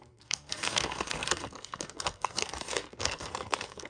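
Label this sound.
plastic bag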